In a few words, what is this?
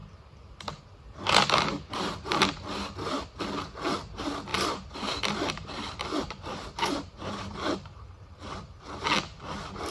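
bow saw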